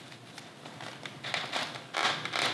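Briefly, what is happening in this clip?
Close handling noise from neckband Bluetooth headphones and a full-face motorcycle helmet.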